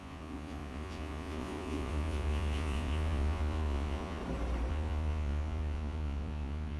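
BR Class 42 Warship diesel-hydraulic locomotive D832 passing close with a train, its twin Maybach diesel engines running with a deep rumble that grows to a peak about three seconds in as it goes by, followed by the coaches rolling past.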